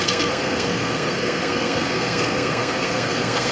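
After a third of a second of dead silence the sound cuts in as a steady room hiss with a faint steady hum, over which a tarot deck is quietly handled, cards giving a few faint soft taps as they are shuffled and laid on a cloth-covered table.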